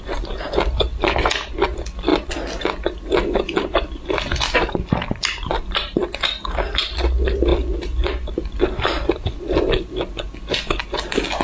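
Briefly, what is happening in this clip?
Close-miked chewing and crunching with many sharp crackles, from cooked shrimp being peeled by hand and eaten.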